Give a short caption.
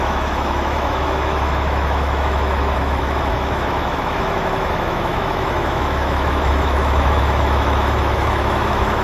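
Volvo FH 460 truck's 13-litre straight-six diesel engine idling steadily, with a deep drone that swells and eases a little.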